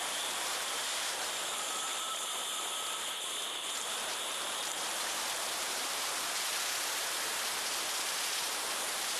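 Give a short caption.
An even, rain-like hiss that cuts in and out abruptly, with no low rumble under it. It is most likely the ride's wind and road noise in fast-forward.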